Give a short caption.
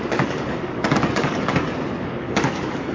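Many fireworks going off at once across a city: a near-continuous run of sharp bangs and crackles over a steady low rumble.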